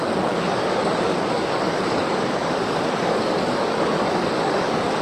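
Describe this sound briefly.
A shallow, rocky river flowing over and between boulders: a steady, even sound of running water.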